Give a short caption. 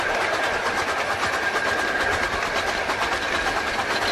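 15-inch-gauge live-steam locomotive running along the track with a steady rolling rush of wheels on rail.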